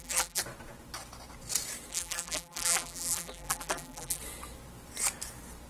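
Scissors snipping through paper, cutting out a small shape: a run of short, irregular snips with light paper rustle.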